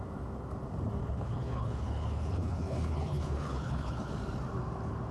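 Silver Ferrari sports car driving past: a low engine rumble that swells to its loudest about halfway through and then eases off, with a faint falling whine above it, over general street traffic.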